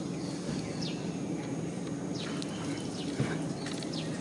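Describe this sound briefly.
Birds chirping.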